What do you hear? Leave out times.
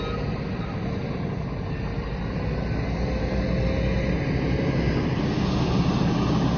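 Heavy diesel engines of a Mack LE garbage truck and a wheel loader running steadily.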